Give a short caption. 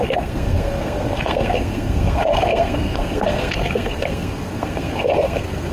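Wading through shallow, weedy marsh water.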